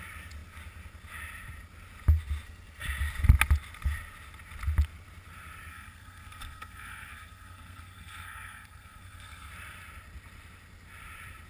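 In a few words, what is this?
footsteps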